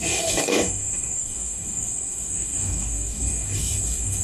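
Steady high-pitched cricket chirring, with one sharp knock about a second in.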